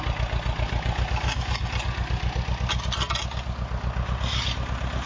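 Tractor diesel engine running with a steady low throb, with a few metallic clatters and scrapes during the work of clearing manure from the pens.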